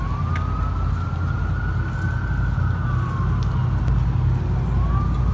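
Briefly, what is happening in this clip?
Emergency vehicle siren on a slow wail.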